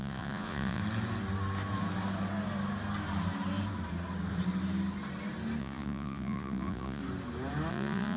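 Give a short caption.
Several demolition-derby cars' engines running and revving as the cars push and ram each other.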